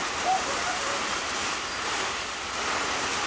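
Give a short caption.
Heavy tropical downpour falling steadily on a corrugated sheet-metal roof overhead and on the surrounding trees, a loud, even rush of rain.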